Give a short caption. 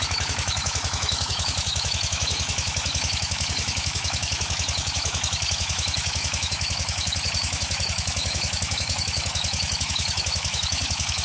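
Petter-type diesel engine driving a tubewell pump, running at a steady beat, with water gushing from the pump outlet into a channel.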